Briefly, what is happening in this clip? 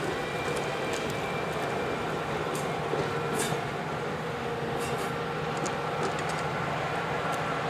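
Class 108 diesel multiple unit pulling away along the track, its underfloor diesel engines droning steadily.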